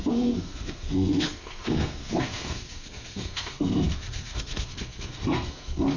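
A dog making a run of short, low vocal sounds, about two a second, mixed with sharp clicks.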